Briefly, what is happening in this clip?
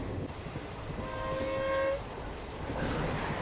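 Running noise and wheel clatter of an Indian Railways express train at speed, heard from an open coach door.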